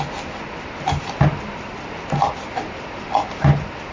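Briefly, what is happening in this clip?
Small knife chopping fresh rosemary on a wooden cutting board.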